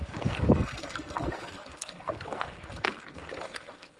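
Canoe paddle strokes dipping and pulling through the water, with water lapping at the hull as the canoe glides along.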